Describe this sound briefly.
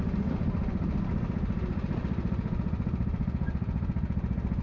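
Racing kart engine running steadily with a rapid, even putter, holding its speed without revving up or down.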